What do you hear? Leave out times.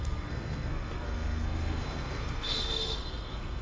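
Road traffic noise with a motor vehicle passing.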